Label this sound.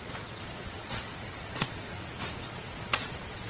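knocks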